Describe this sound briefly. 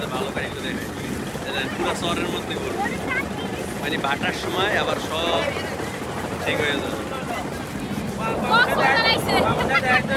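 Engine of a motor trawler (a wooden engine boat) running steadily, with wind buffeting the microphone.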